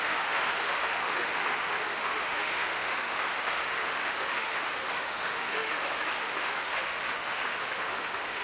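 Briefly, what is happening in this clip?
A congregation applauding steadily.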